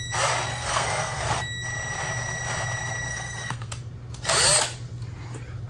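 Cordless drill with a paddle bit running at speed, its motor whining steadily as the bit cuts a shallow countersink into a fiberglass rifle stock; it stops about three and a half seconds in. A brief rub follows about a second later.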